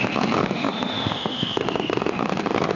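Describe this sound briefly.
Fireworks finale: many aerial shells and ground fountains going off together in a dense, continuous crackling and popping. Three long whistles falling in pitch cut through it.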